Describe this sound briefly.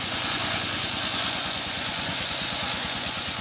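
Portable sawmill's large circular saw blade ripping through a gmelina log, driven by a stationary single-cylinder diesel engine running steadily underneath.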